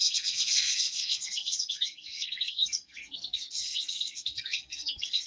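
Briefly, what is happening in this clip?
European goldfinches twittering.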